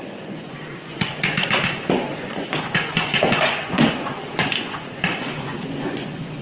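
Footsteps crunching over a dry forest floor of pine cones and twigs: irregular snaps and crunches starting about a second in.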